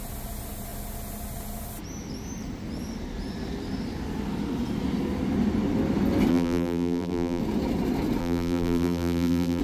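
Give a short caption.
Electric tram running on street track: wheel-on-rail rumble with a motor whine that rises slowly in pitch as the tram accelerates.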